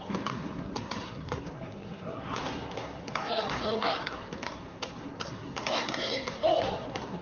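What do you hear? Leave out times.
Badminton match play: many sharp, irregular knocks of racket strikes on the shuttlecock and footfalls on the court, with voices over them.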